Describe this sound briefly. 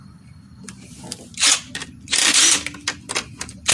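Cordless 20-volt drill running in short bursts as it spins out the screws holding the mower engine's blower housing and flywheel screen.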